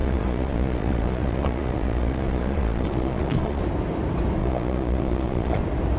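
Rocks knocking against each other as stones are set onto a dry-stacked stone wall: three short sharp clacks, the loudest about halfway through, over a steady background hiss.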